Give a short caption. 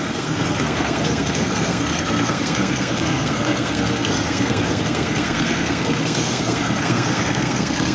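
Engine-driven drum concrete mixer running steadily as it mixes a batch of concrete.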